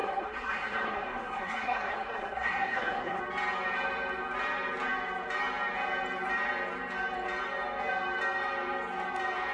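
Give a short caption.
Church bells of St. James Church ringing, struck over and over.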